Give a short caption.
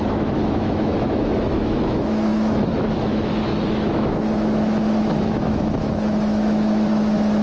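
Yamaha GP1800R SVHO personal watercraft under way at a steady cruise, its supercharged four-cylinder engine holding an even pitch that wavers briefly a few times. Wind rushes over the microphone throughout.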